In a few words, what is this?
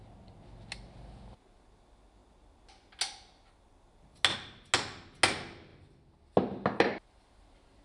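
knocks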